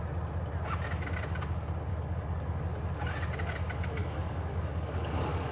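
A steady low engine rumble. Short bursts of clicking noise come over it about half a second in and again around three seconds in.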